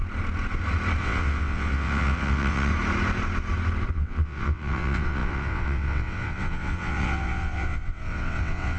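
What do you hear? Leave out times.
Go-kart engine running hard, heard from a camera mounted on the kart itself.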